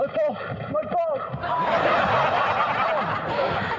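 A man crying out in pain, 'My balls!', after a crash, followed about one and a half seconds in by a loud burst of laughter.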